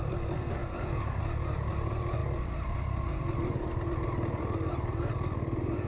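Dirt bike engine running under throttle on a trail ride, heard on board from the rider's camera, a steady engine sound with no clear rev peaks.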